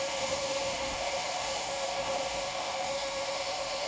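Water rushing steadily out of an opened bleed valve on a hydropneumatic pressure system, a constant hiss as the tank pressure drops toward the pump's 20 psi cut-in point.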